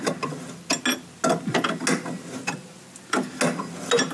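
Hand ratchet wrench clicking in short, uneven runs with light metal clanks as a tie rod end nut is worked down its stud past damaged threads.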